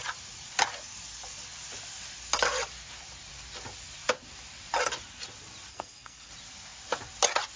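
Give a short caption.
Metal spatula scraping and clacking against a metal wok as fried rice is stir-fried, over a steady sizzle.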